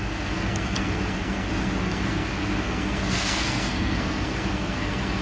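A steady low mechanical hum in the background, with a brief rustle about halfway through.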